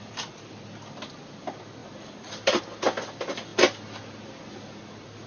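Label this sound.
clicks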